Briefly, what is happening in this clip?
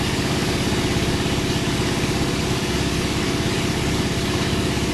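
Maize polisher running steadily with shelled maize kernels streaming through it and out of its discharge chute: a constant machine drone under a continuous hiss.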